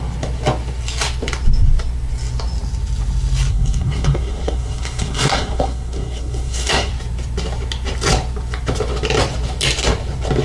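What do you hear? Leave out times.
A cardboard product box being opened by hand: rustling and scraping as the box is slid out of its paper sleeve and worked open.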